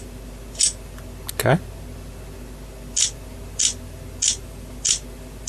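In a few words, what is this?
phone ringtone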